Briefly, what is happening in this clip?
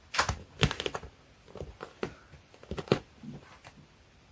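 Egyptian Mau kitten's claws scratching and catching on the quilted fabric of a cat bed.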